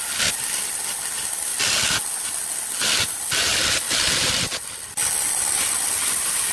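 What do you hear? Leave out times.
Handheld electric jigsaw running, its blade cutting a curve through a wooden board.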